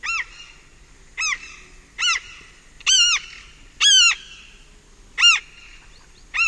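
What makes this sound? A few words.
tern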